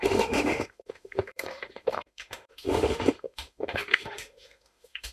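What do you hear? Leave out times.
Close-miked eating sounds: spoonfuls of spicy soft-tofu broth and rice slurped from a spoon, wet chewing, and the spoon scraping the bowl.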